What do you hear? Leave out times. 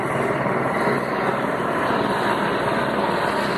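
A news helicopter running steadily overhead: a constant loud rotor-and-turbine noise.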